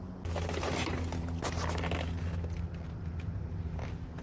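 A screwdriver and metal parts handled at an outdoor air-conditioner unit: a few light knocks and clicks, the sharpest about one and a half seconds in, over a steady low hum.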